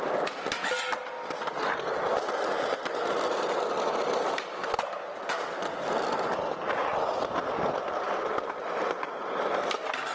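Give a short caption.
Skateboard wheels rolling on smooth concrete, broken by a few sharp clacks of the board popping and landing.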